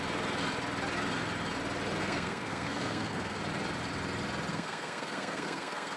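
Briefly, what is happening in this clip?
A small engine running steadily, with a continuous rushing noise.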